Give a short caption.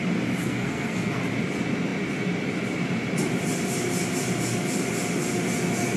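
Car wash machinery running with a steady mechanical noise.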